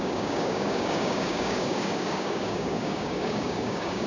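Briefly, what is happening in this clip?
New York City Subway train of R68A cars accelerating out of a station and running past at close range: a loud, steady rumble of wheels and motors with sharp clacks over rail joints.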